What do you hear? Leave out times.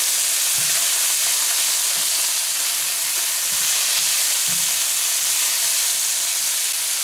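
Sliced onions, bell peppers and long beans sizzling steadily in hot oil in a non-stick frying pan, stirred with a silicone spatula that gives a few soft knocks and scrapes against the pan.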